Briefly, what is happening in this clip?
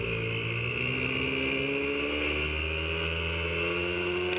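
Single-cylinder four-stroke engine of a YCF 125cc pit bike, heard close up from on board while lapping, its pitch falling off under braking and climbing again under throttle several times over.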